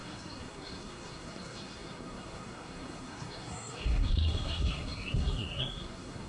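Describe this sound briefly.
Small birds chirping and calling on and off.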